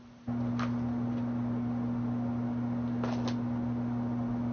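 Steady low electrical hum of two tones that starts abruptly about half a second in, with a couple of faint clicks.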